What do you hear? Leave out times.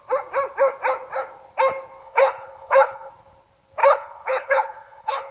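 Jämthund (Swedish elkhound) bay barking at a bull moose.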